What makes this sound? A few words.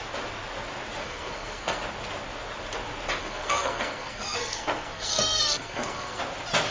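cat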